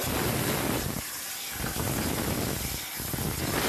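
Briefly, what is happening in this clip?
CNC plasma cutter's torch cutting steel plate.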